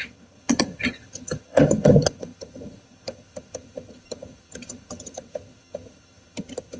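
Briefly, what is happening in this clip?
Computer keyboard typing, faint.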